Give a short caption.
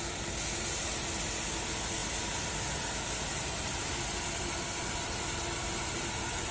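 Claas Lexion combine harvesters running while harvesting.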